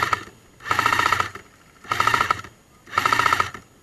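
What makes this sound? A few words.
airsoft gun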